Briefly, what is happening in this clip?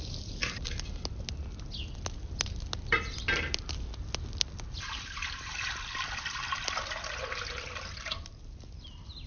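Wood fire crackling under a pot.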